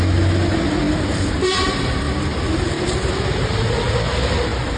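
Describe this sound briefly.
Street traffic: a low rumble of passing vehicles.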